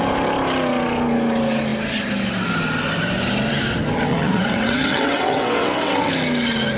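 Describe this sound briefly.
Holden Commodore V8 held at high revs in a burnout, the rear tyres spinning and screeching against the pad. The revs drop and climb back again several times.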